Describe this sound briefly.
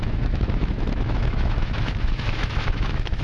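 Snowmobile engine running at speed, almost buried under heavy wind buffeting on the microphone.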